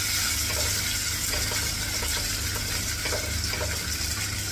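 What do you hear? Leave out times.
Diced capsicum sizzling in hot sesame oil in a frying pan, left on the heat after the gas is turned off, with scattered small knocks and scrapes.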